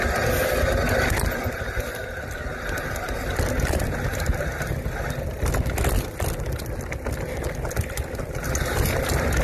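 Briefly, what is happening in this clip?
Mountain bike rolling over sandstone slickrock, heard from a handlebar-mounted camera: a steady low rumble of the tyres on rock, broken by scattered knocks and rattles from the bike jolting over bumps.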